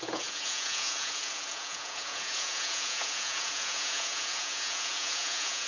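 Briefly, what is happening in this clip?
Watery curry paste hitting hot oil and fried onions in a karahi.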